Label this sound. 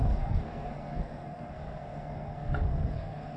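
fishing reel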